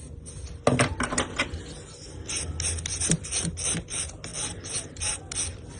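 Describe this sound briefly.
Hand nail file rasping in short repeated strokes across long hard gel nails on a training hand.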